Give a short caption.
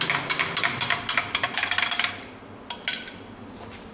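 Barista bar work: glasses and metal utensils clinking and clattering.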